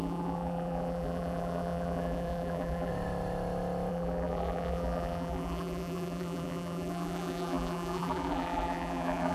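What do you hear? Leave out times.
Harley-Davidson V-twin touring motorcycle engine and exhaust heard while riding, with a rushing noise underneath.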